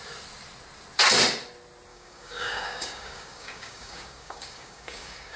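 A 120-pound tri-laminate warbow shot: one loud, sharp snap about a second in as the string is loosed, with a brief ring after it. Softer scuffing and footsteps follow.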